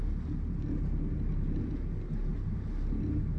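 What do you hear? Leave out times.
Sport-fishing boat's engine running steadily, with wind rumbling on the microphone.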